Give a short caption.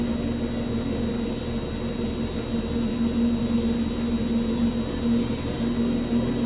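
CNC metal spinning lathe running, its spindle turning a metal disc while a forming roller presses it over the mandrel.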